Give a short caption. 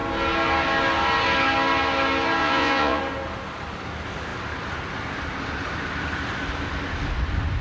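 Conrail diesel freight locomotive sounding its air horn while approaching.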